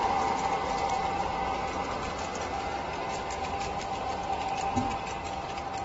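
Garden-railway train running away along the track: a steady motor whine with a rapid clicking of wheels over the rails, slowly fading as it recedes. A single low knock about five seconds in.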